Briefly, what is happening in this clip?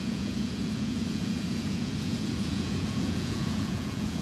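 Freight train of covered grain hopper cars rolling past, a steady, continuous noise of wheels on rails, with road traffic passing in front.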